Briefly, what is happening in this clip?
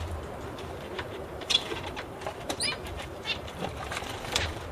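Many small aviary birds chirping and calling.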